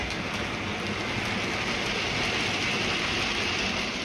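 A model railway train, a diesel locomotive with its wagons, running past on the track: a steady hiss of wheels and motor that grows louder as it comes close and cuts off suddenly near the end.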